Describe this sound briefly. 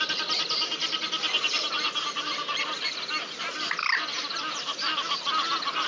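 Egyptian geese honking repeatedly in harsh, overlapping calls.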